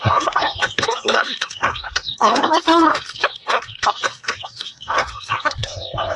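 Hens clucking as they crowd a bowl of grain, over many quick clicks of beaks pecking at the grain and the bowl. About five and a half seconds in, one bird gives a short, steady call.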